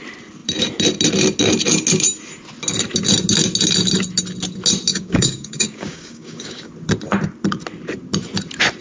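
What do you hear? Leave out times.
An old metal reed valve scraping old gasket residue off the sealing surface of a Sanborn 755 air-compressor pump head.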